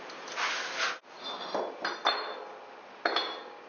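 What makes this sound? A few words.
metal clinking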